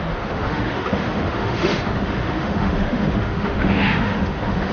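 Mill-stream water rushing through a sluice gate, a loud steady rush with a faint steady low hum beneath it. Two brief louder hisses come about two and four seconds in.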